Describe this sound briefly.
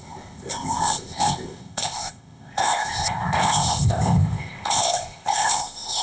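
Metal spoon stirring and scraping around a stainless steel bowl in irregular strokes, mixing paneer cubes into a thick spice marinade.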